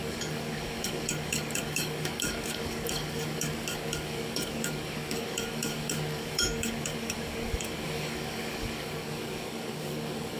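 Metal spoon clinking against a white ceramic bowl as beaten egg and flaked tuna are stirred together, a quick irregular run of clinks that stops about seven seconds in. A low steady hum runs underneath.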